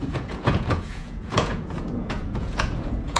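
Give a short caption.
Mazda RX-7 door card being pulled off the door, its plastic retaining clips coming loose in a string of irregular sharp clicks.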